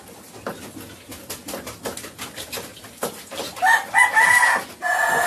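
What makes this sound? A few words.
rooster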